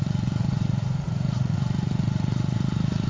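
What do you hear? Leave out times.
Suzuki Gixxer 150's single-cylinder four-stroke engine running under way on the road.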